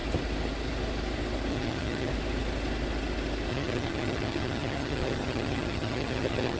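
A vehicle engine running steadily at low revs, with a deep rumble underneath.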